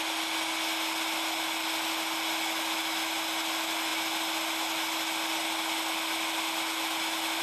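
Resanta FE-2000EKD electric heat gun running steadily in its first, lowest mode at 60 °C: an even rush of air from the nozzle with a steady hum from the fan motor.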